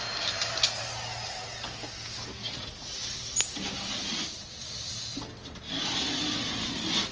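Rubbing and scraping handling noise, with two sharp knocks about a second and about three and a half seconds in.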